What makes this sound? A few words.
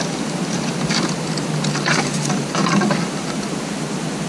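squirrel claws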